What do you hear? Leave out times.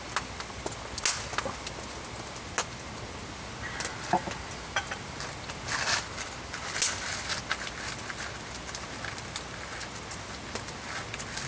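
Campfire crackling, with a few sharp pops of burning wood.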